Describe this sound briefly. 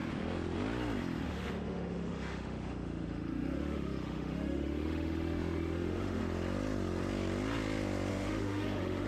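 Yamaha Raptor 660 quad's single-cylinder four-stroke engine under way, its revs rising and falling with the throttle.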